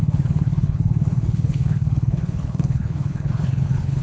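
A small engine running steadily, a low even drone with no change in speed.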